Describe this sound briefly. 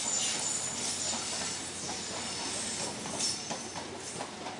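East Coast passenger train passing close by.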